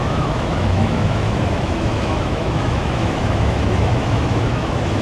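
Steady rushing water at a water park, with faint chatter of distant voices.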